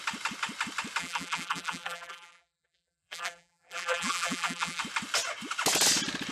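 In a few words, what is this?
UTV engine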